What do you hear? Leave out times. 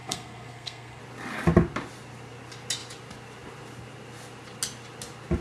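A plastic container knocking on a wooden floor as a pet noses its head inside it.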